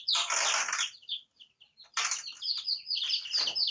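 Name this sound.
chick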